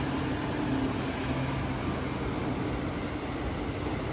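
WAG-5 electric locomotive passing slowly at close range while hauling a passenger train, with a steady electrical hum over the rumble of its running gear.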